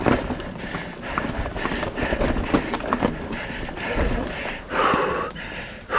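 Mountain bike clattering over a rough, muddy trail: a continuous run of knocks and rattles, with two short hissing bursts near the end.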